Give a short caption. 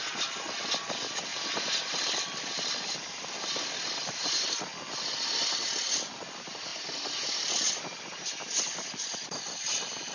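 Lathe turning tool cutting a spinning piece of grapefruit wood, a continuous scraping hiss of shavings being peeled off, broken by many brief drops.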